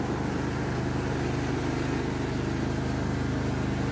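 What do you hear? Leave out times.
John Deere D140 ride-on lawn tractor engine running steadily as the tractor is driven across a lawn.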